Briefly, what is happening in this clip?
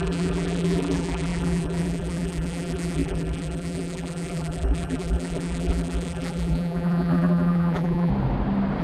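Road traffic noise: motor vehicle engines running close by on the road, with a steady rushing noise.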